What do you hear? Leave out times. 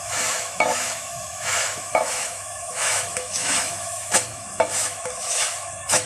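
Msemen (Moroccan layered flatbread) sizzling on a flat metal griddle.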